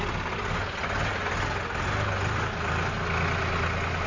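Sonalika 39 HP tractor's diesel engine running steadily under way, heard from the driver's seat.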